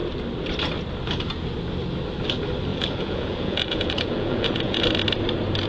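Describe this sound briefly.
A 5-inch gauge Maxitrak Planet battery-electric locomotive running along loose track, its wheels clicking and clattering over the unjoined rail ends above a steady running noise.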